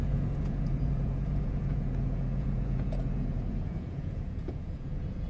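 Car engine and road noise heard from inside the cabin while driving slowly through town: a steady low hum that drops away about three seconds in, then cuts off abruptly.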